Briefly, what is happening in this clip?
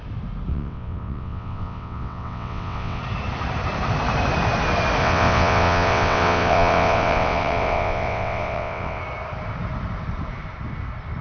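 Electric multiple-unit passenger train, a Stadler FLIRT, passing on the line.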